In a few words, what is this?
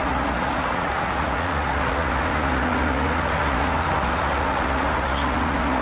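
cedar waxwing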